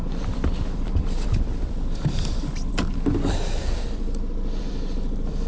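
Boat motor running steadily at trolling speed, a low even hum, with a few sharp knocks from gear being handled on the boat deck.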